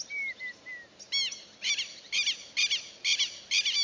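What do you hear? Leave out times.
Wild birds calling.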